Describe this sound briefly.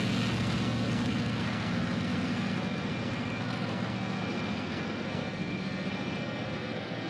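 Freight train passing.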